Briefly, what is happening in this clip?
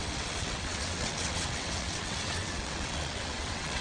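Freight cars of a long freight train rolling past close by: a steady rumble of steel wheels on rail, with faint thin high ringing tones above it.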